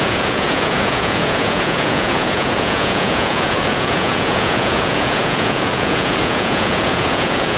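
Steady rushing noise of fast-flowing water, even and unchanging throughout.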